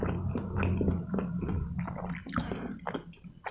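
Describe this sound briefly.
A man chewing a mouthful of food with his lips closed, close to the microphone.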